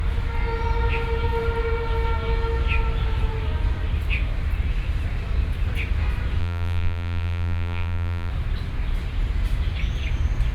Yangpu Park, Yangpu District - Birds sound
Sitting under a tree, Birds singing, Binaural recording, Zoom H6+ Soundman OKM II